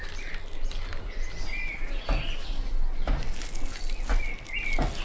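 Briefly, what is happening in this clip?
Small birds chirping over and over in the background, with soft rustles and a few light knocks as hands tie a bunch of green onions with twine on a wooden board.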